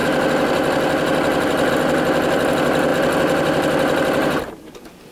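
Pfaff Quilt Ambition electric sewing machine running steadily at speed, stitching through layers of burlap. It stops abruptly about four and a half seconds in, and a couple of faint clicks follow.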